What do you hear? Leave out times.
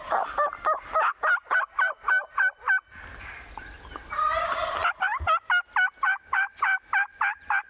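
Turkey yelping.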